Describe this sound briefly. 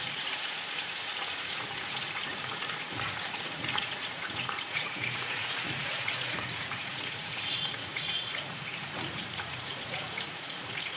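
Freshly washed basmati rice sizzling and crackling in hot oil with fried onions in a steel pot, the sizzle slowly dying down.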